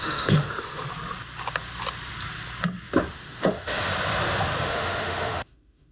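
Hands-on sounds of refuelling and setting off in a van: a string of sharp clicks and knocks from the fuel nozzle, the door handle and a toll-gate ticket machine, over a steady hiss. The sound cuts off abruptly about five and a half seconds in.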